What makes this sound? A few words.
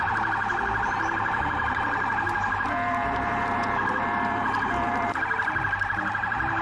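siren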